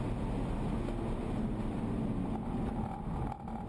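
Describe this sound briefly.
Scion FR-S's flat-four engine heard inside the race car's cabin, accelerating hard through the gears. The pitch climbs.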